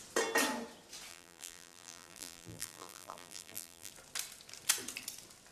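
Dishes and cutlery clinking and knocking irregularly on a kitchen counter as food is plated, with sharper clinks about half a second and four and a half seconds in.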